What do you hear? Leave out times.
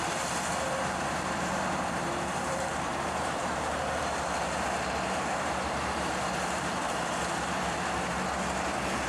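John Deere 7930 tractor's six-cylinder diesel engine running steadily with its seven-furrow reversible plough lifted out of the ground.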